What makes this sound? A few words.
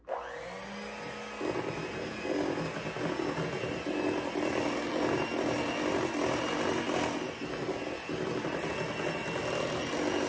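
hand mixer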